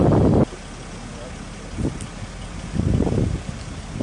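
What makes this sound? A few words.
rumble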